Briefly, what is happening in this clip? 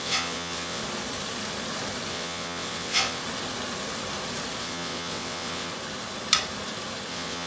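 Chicken wings, garlic and onion frying in a wok over a gas flame: a steady sizzle.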